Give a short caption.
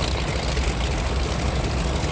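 Piston radial engines of propeller warbirds running on the ramp, a loud steady rumble.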